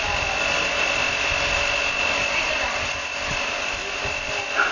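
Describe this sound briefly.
Pressure washer running steadily, a high whine over the hiss of its water jet spraying onto the pigs and the concrete floor.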